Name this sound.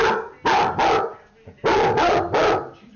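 dog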